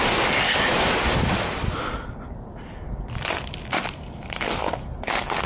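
Fountain water splashing steadily for about two seconds, then cutting off sharply. Then footsteps crunching on packed snow, about five steps at walking pace.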